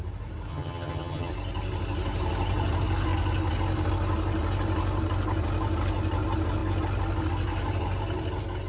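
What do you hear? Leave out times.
MerCruiser 350 MAG 5.7-litre V8 inboard engine running steadily out of the water to warm up, a low rumble at an even pitch.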